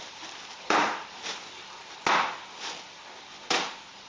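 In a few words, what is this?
ice bag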